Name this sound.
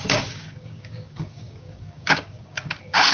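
sewing machine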